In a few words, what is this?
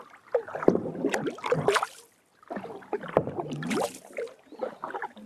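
canoe paddle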